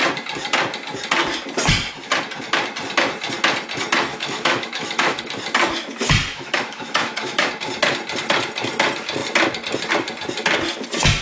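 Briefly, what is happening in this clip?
1920s 2-horsepower Headless Witte hit-and-miss engine running warm.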